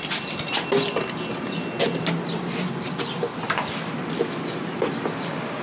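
Scattered clicks and knocks of a door being opened and handled, with one sharp knock about half a second in.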